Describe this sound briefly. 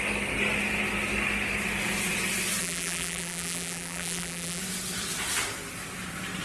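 Massey Ferguson 4707 tractor running under load with a Baumalight CP572 brush cutter spinning as it clears brush: a steady engine drone.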